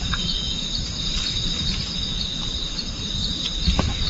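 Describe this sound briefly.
A chorus of night insects chirring steadily in several high tones, one of them in short repeated pulses.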